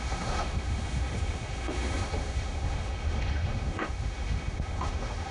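Wind buffeting the microphone aboard a small fishing boat on choppy sea, with a few sharp knocks, the loudest about three and a half seconds in.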